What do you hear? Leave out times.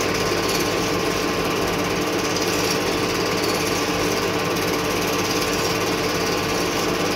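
Home-movie film projector running: a steady, rapid mechanical clatter of the film transport with a constant hum, unchanging throughout.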